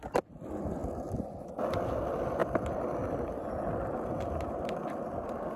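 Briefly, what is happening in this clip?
Skateboard wheels rolling over rough, cracked asphalt, a steady loud rolling noise.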